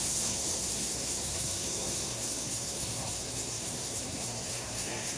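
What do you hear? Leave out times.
Steady outdoor ambience.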